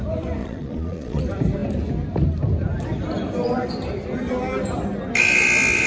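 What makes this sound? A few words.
buzzer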